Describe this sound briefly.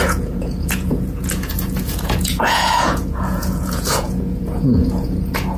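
Close-up eating sounds: open-mouthed chewing with small wet mouth clicks, broken by hard breaths blown out through the mouth.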